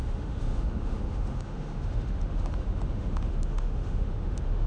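Steady low rumble of idling traffic in a queue of container trucks and motorcycles, heard from inside a car, with a few faint clicks in the middle.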